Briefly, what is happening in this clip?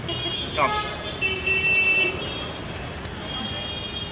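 Steady city street traffic noise from passing cars.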